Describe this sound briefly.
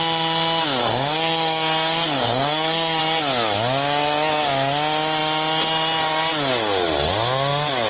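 Two-stroke chainsaw cutting through timber.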